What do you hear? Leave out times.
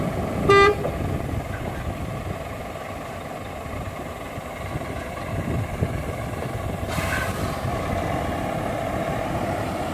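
Heavy diesel engines of a truck and a backhoe loader running during an attempt to tow the sand-stuck truck free.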